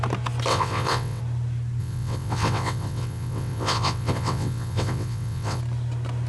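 Hands turning and handling a cardboard box: scattered taps and scuffs of fingers on the cardboard, the sharpest click about a second in, over a steady low hum.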